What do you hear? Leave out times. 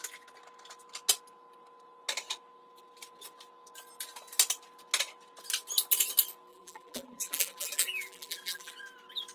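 Dishes, glasses and cutlery clinking and knocking as they are taken out of dishwasher racks and stacked into kitchen cabinets.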